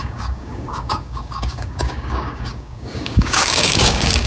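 Crinkling of parts packaging being handled, with a dull thump about three and a half seconds in and the loudest crinkling just after it.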